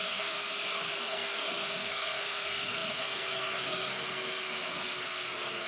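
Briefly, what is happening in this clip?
WEN 94396 10-amp handheld portable band saw cutting through square metal tubing. After a few light clicks.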